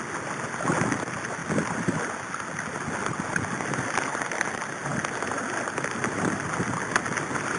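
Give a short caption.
Steady rain falling on a small sailing catamaran and the choppy lake around it, with uneven low rumbles coming and going.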